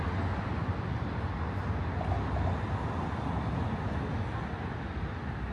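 Lisbon electric tram running, heard from on board as a steady low rumble of wheels on the rails and the car's running gear.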